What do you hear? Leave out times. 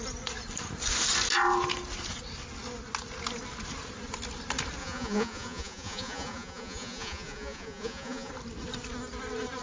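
Insects buzzing steadily.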